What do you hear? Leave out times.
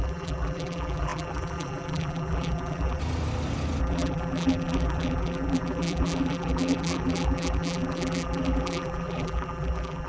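2014 Haima M3's engine idling steadily, a low even hum.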